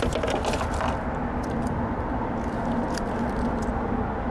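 Landing net holding a netted sheepshead swung aboard a boat, a quick cluster of rattles and knocks in the first second, then a steady background hiss.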